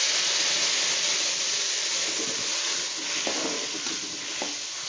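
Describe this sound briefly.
Ground spice paste hitting hot oil in a wok.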